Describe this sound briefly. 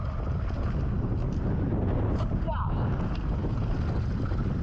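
Wind buffeting the microphone of a bike-mounted action camera, mixed with a downhill mountain bike's tyres and frame rattling over a rocky dirt trail, loud and steady throughout.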